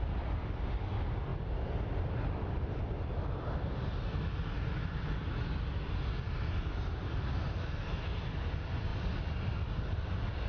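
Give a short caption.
Boeing 737-800 airliner's CFM56-7B turbofan engines at climb power just after takeoff: a steady, low, rumbling jet noise that holds level throughout.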